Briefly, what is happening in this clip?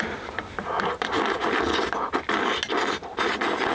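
A person slurping hot food and broth from a metal bowl, a continuous wet, crackly sucking with small clicks.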